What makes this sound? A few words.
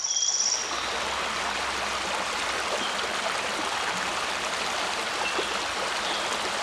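stream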